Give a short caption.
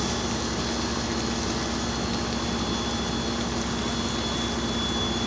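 Fire engine's diesel engine and pump running steadily under load, supplying a charged hose line and a master stream: a constant loud drone with a thin, steady high whine over it.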